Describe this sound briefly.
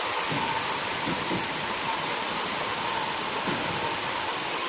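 Large horizontal band sawmill running, its blade cutting lengthwise through a big red hardwood log: a steady hiss over a steady hum.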